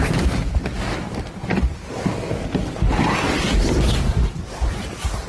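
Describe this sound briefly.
Footsteps with irregular knocks and scuffs as someone moves quickly through an old house, with its small-room echo.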